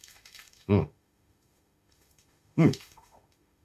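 A man biting into and chewing a soft steamed meat bun, with faint mouth noises in the first second. Two short appreciative 'mm' hums come about a second and three seconds in.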